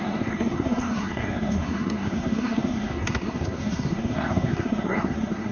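A steady low motor hum with a constant faint high-pitched whine above it, over a rough low rumble; a single sharp click about three seconds in.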